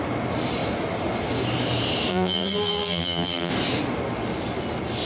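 Nēnē (Hawaiian goose) giving one short, low, even call about halfway through, while a small bird's quick high chirping trill sounds at the same moment; faint high chirps come and go.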